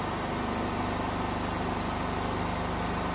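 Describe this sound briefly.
Four-head CNC sewing machine stitching quilting lines through fiber-filled jacket panels.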